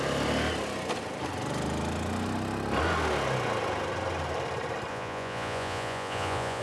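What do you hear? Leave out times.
Motorcycle engine revving as it is ridden hard.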